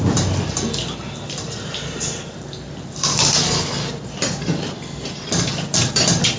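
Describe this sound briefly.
Close eating sounds: fingers squishing and mixing rice with curry on metal plates, with chewing and lip smacks, and scattered short clicks and clinks.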